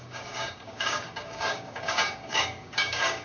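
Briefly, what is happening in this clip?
Bottom-bracket facing tool's cutter shaving the face of a steel bicycle frame's bottom-bracket shell.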